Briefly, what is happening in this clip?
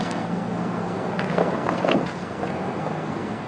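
Double-stack intermodal freight train rolling past and away.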